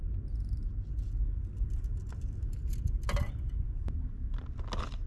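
Steady low wind rumble on the microphone, with scattered small clicks and two short rustles, about three and a half and five seconds in, as fishing tackle is handled.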